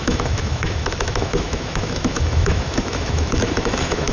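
Typing on a laptop keyboard: irregular keystroke clicks, a few a second.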